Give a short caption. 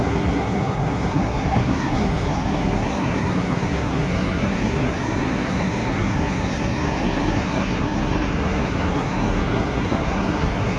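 Floodwater of the swollen Alaknanda river rushing in a steady, unbroken noise.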